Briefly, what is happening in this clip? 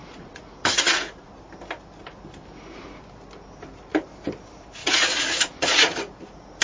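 A metal spoon scraping and clinking while casting sand is packed and scooped into a flask on a metal tray: scattered sharp clicks and taps, with a few longer scrapes.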